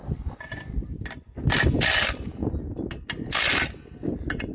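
Cordless impact wrench hammering on the lug nuts of a tractor's rear wheel hub, in several short loud rattling bursts.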